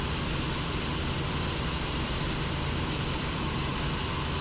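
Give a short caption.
Helicopter in flight: the steady, loud drone of its turbine engine and rotors, with a constant low hum and no change in pitch.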